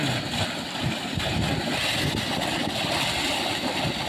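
Water gushing from a tubewell pump's discharge pipe and pouring into a pool, a steady rushing with irregular low thumps.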